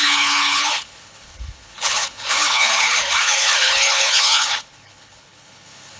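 Cordless oscillating multi-tool cutting into a wooden 4x4 post: a high, steady motor whine that stops about a second in and starts again a second later, its pitch sagging and recovering as the blade bites into the wood, then cutting off near the end.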